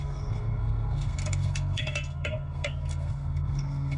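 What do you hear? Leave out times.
Irregular metallic clinks and taps of a socket wrench and bolts being worked around a clutch pressure plate, over a steady low hum.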